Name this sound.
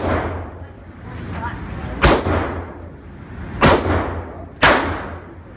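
handgun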